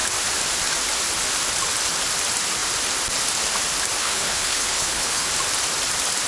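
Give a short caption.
Steady rain falling, an even hiss with no thunder and no change throughout.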